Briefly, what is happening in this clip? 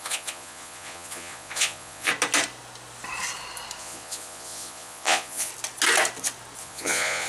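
Scattered clicks, taps and light clatter of small plastic and metal hardware handled close up: the liquid cooler's pump head and AMD mounting bracket being turned and fitted.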